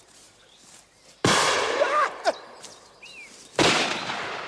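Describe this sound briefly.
Three hunting-gun shots.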